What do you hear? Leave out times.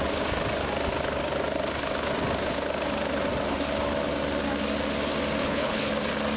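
Rescue helicopter flying low overhead: steady rotor and turbine noise.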